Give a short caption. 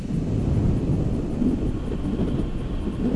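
Airflow of a paraglider in flight buffeting the camera's microphone.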